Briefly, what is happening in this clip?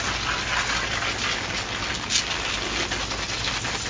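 Hand-pump pressure sprayer hissing steadily as it sprays cleaning fluid over a motorcycle fork's main spring, with a faint fluttering spatter.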